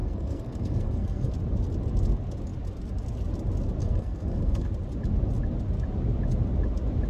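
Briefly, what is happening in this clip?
Steady low road and engine rumble heard from inside the cabin of a moving car.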